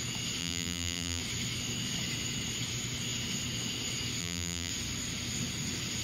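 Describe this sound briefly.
Summer night chorus of insects: a steady high drone with a trilling call that pulses on and off at regular short intervals, over a steady low hum. No thunder stands out.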